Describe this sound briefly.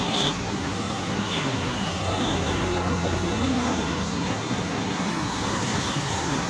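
Steady road traffic noise from cars, motorbikes and auto-rickshaws passing on the roadway.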